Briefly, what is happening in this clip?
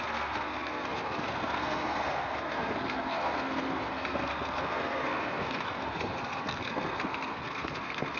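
Steady noise of road traffic passing alongside a bicycle ridden on a paved path, with wind on the microphone and many small rattles and clicks from the bike.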